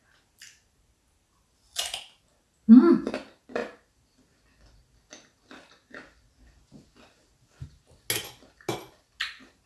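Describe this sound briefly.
Close-up eating sounds of crunchy raw green carabao mango being bitten and chewed, with irregular sharp clicks and clinks of a plate or utensil.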